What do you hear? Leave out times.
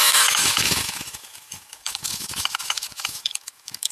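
Metal scraper grating and clinking on an aluminium alloy car wheel as the wheel is cleaned ahead of painting.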